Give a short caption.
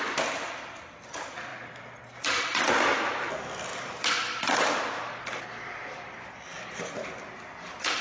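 Skateboard tricks on a smooth concrete floor: wheels rolling, and a series of sharp pops and slaps as the board's tail snaps and the board lands on the concrete. On a missed trick the board clatters down on its own, landing upside down.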